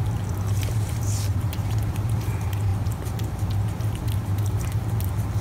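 A cat licking liquid Churu paste from the end of a squeeze tube: a string of small, irregular wet tongue clicks and smacks. A steady low hum runs underneath.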